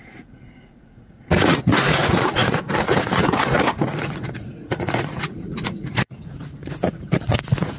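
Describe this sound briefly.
BMW 535i E34's M30 straight-six engine running steadily, heard from inside the cabin, on a car that is being fixed for a rough idle and misfiring.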